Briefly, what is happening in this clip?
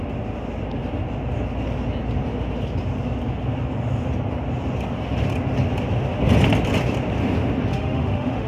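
Inside a MAN Lion's City Efficient Hybrid city bus under way.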